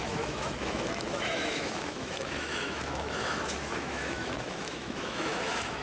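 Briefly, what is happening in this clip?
Indistinct voices behind a continuous rustling and scraping noise close to a helmet-mounted microphone.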